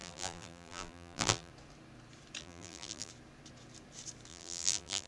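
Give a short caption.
Clear rigid plastic top loaders and cards being handled: scattered light clicks and clacks.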